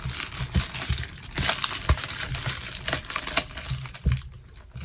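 Thin clear plastic bag crinkling and rustling as it is handled, in irregular small crackles.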